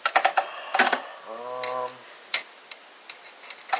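Wire cutters snipping through the wires around a CRT monitor's tube neck and yoke: sharp clicks, a quick cluster near the start, then single snips spaced further apart.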